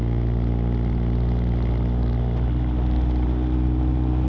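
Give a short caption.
Small fishing boat's engine running under power.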